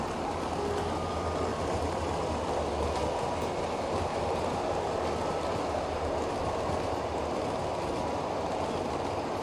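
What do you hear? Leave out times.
G-scale model freight train running on its track, a steady rolling noise of wheels on the rails as the cars pass close by.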